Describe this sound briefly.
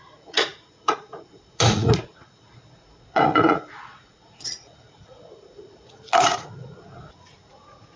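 Cookware being handled on a gas stove: a nonstick frying pan and a steel plate knocked and set down, with dried red chillies put in and moved about.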